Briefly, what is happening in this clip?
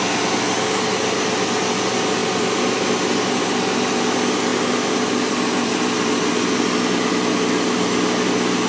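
Steady machine hum with several held low tones.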